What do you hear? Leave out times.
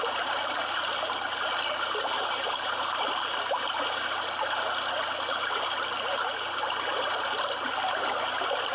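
River water running steadily, an even, unbroken rush of flowing water.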